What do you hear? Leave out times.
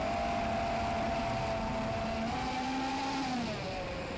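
FPV racing quadcopter's brushless motors and propellers, heard close up: a steady hum while it sits on the grass.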